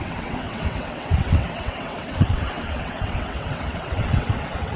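Sea surf washing onto the beach as a steady rushing noise, with gusts of wind buffeting the microphone in irregular low rumbles.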